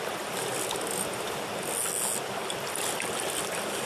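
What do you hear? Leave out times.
Steady rush of flowing river water.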